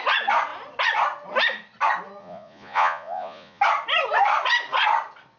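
Dog barking in quick, uneven runs, about three sharp barks a second.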